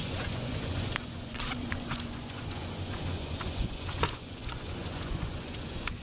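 Wind rumbling on the microphone and the rolling noise of bicycles riding along a concrete sidewalk, with irregular clicks and ticks scattered through it.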